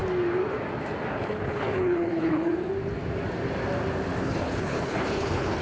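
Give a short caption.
Embraer E195-E2's two Pratt & Whitney PW1900G geared turbofans as the airliner flies over and climbs away: a steady rushing jet noise.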